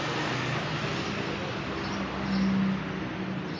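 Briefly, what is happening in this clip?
Street traffic noise.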